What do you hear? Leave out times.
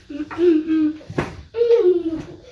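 A young boy's high voice, vocalizing and talking in short phrases that rise and fall in pitch, with a few sharp clicks between them.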